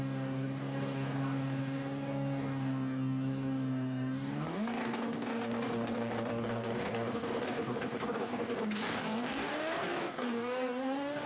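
Honda Civic front-wheel-drive drag car's engine held at a steady high rpm, stepping up sharply about four and a half seconds in, then dropping and climbing again twice near the end, with tyre squeal from the spinning front tyres: a burnout.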